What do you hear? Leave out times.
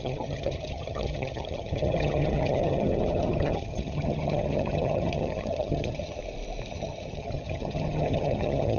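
Heard underwater.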